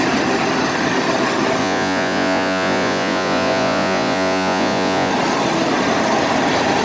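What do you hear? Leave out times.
Steady city street traffic noise: buses and cars running at an intersection.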